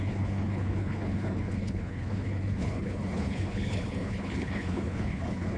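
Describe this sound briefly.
Steady hum of a vehicle engine riding along a busy street.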